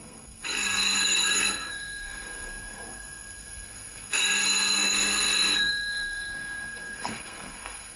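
Rotary-dial desk telephone's bell ringing for an incoming call: two rings about three and a half seconds apart, with a third starting near the end. Each ring trails off in a fading tone.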